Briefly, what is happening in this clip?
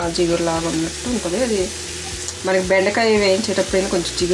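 Pieces of cactus sizzling as they are stir-fried in a pan, being cooked until their sticky slime is gone. Over the sizzle come several short pitched sounds that rise and fall.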